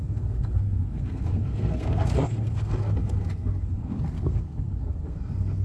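Ford Super Duty pickup's engine running at low speed, heard from inside the cab as the truck crawls up a rocky trail, with scattered knocks and rattles.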